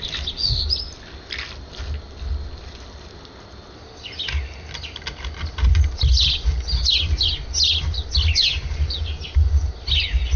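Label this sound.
spiralizer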